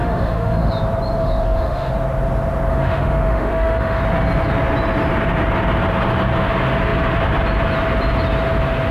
Thákurova, Praha, Czechia - (92 BI) Atmopshere
Binaural atmosphere recording taken on Tharukova street.
Recorded with Soundman OKM + Zoom H2n
Praha, Česko, 28 January 2017, 10:45